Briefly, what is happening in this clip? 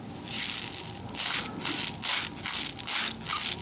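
Close-miked chewing of rasgulla, soft syrup-soaked cheese balls: wet bites and a steady run of sharp mouth clicks and smacks, with squeaky chewing as the springy cheese is bitten through.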